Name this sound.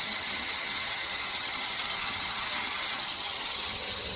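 electric drill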